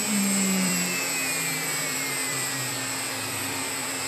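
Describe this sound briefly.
Small electric motor on a DCC decoder tester spinning down.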